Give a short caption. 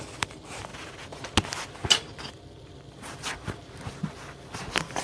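Handling noise from a hand-held phone being moved about.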